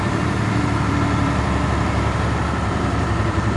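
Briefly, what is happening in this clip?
Pegaso 1183 truck's 260 hp diesel engine running steadily, heard from inside the cab while the Fuller manual gearbox is worked.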